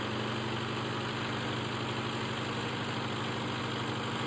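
Car engine idling steadily at a constant, even pitch.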